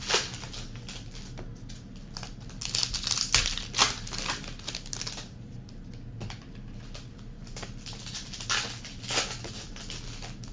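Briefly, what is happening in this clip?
Upper Deck hockey cards and their pack wrappers being handled: irregular crinkling and tearing with small clicks as cards are slid and flipped through.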